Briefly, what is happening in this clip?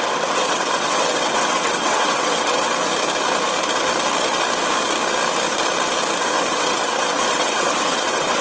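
Lathe running while a twist drill bores into the spinning metal workpiece, a steady, unbroken machine whine and cutting noise as the bit throws off a long curled chip.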